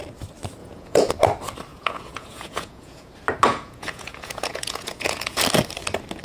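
Foil wrapper of a surprise chocolate egg being crinkled and torn off by hand, with a few sharp clicks and snaps about a second in and near three and a half seconds in.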